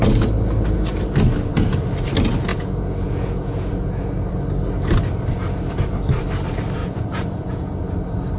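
Australian cattle dog panting and shifting about on a car's back seat, with a few short knocks, over the steady low hum of the car's engine running.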